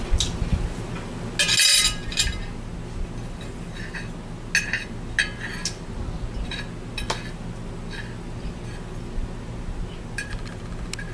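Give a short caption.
Metal forks clinking and scraping on plates while eating: scattered short clinks.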